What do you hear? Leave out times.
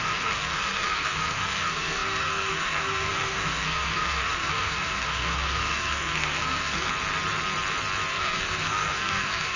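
A steady whirring hum with a high hiss over it, unchanging throughout.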